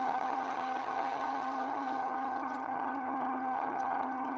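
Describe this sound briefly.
Twin-shaft shredder's motor and gearbox running with a steady hum while its toothed cutters crunch and tear through packaged items dropped into the hopper.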